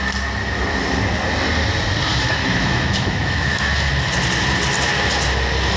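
Loud steady low rumble of an indoor airsoft arena, with a faint high whine over it. Scattered sharp cracks from airsoft guns firing and BBs hitting cover come through it, several of them close together in the middle.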